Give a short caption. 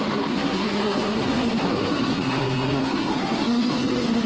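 FDNY pumper's diesel engine idling.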